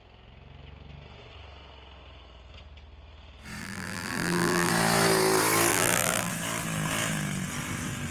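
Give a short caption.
A small dirt bike engine revving up and down as it rides over dirt mounds, with two loud rising surges of revs.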